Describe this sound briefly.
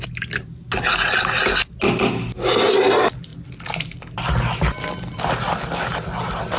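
A string of short, separately cut cooking sounds. It starts with a banana leaf being folded and handled.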